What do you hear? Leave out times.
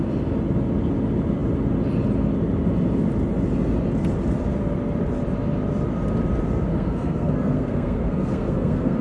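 Steady road and engine noise heard from inside a moving car's cabin.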